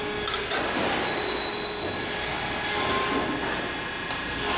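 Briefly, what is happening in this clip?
Thalmann ZR Series sheet-metal long folder running through folding cycles.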